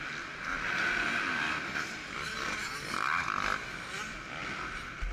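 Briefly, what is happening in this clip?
Dirt bike engines revving up and down, several at once, picked up close by a rider's helmet camera on a supercross track.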